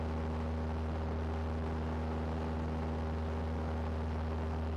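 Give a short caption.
Cessna 172's piston engine and propeller running steadily at takeoff power in the climb just after liftoff, heard from inside the cockpit.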